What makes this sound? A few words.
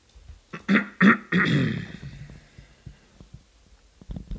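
human voice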